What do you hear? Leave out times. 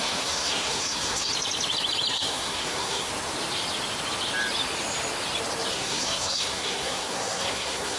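A small bird singing.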